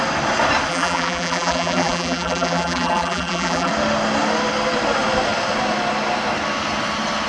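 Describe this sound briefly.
Doosan DX140 wheeled excavator's diesel engine running steadily with a constant hum while it digs and loads.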